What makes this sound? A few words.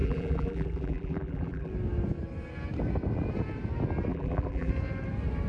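motorcycle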